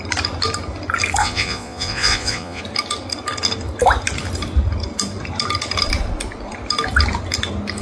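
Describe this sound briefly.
Plastic spoon stirring a milky drink full of ice cubes in a glass bowl.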